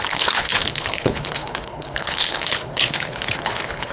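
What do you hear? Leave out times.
Clear plastic packaging bags crinkling and rustling as they are handled and opened, in near-continuous bursts with a couple of brief lulls.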